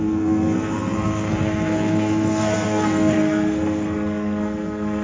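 Eachine E180 RC helicopter in flight overhead: the steady whine of its brushless direct-drive motors and the buzz of its spinning rotor blades, with a higher tone shifting in pitch. The sound swells briefly about halfway through.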